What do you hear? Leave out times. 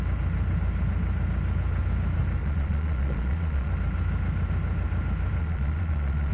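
Narrowboat engine running steadily while the boat cruises along the canal, a constant low drone.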